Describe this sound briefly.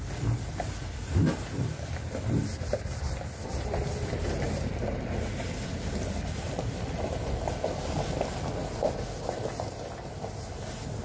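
Terry cloth towel rubbing across the plastic hood of a Craftsman GT6000 lawn tractor, buffing off dried Nu Finish car polish. The rubbing is steady.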